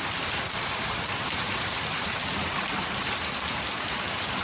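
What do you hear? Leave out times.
Steady rain falling, with scattered drip clicks.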